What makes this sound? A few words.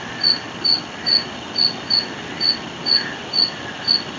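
cricket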